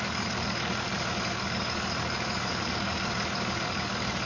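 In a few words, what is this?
diesel engine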